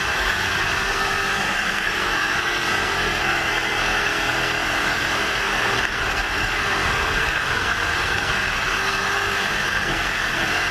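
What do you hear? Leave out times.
Crate sprint car's 602 crate V8 engine running steadily at low, even revs under a caution, heard up close from inside the cockpit, its pitch wavering only slightly.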